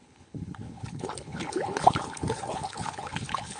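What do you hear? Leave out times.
Water sloshing and splashing as a hand churns muddy plastic toys around in a tub of water.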